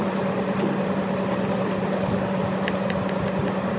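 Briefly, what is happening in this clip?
Plastic wrapper of a Kismi toffee bar crinkling as it is opened by hand, over a steady low hum.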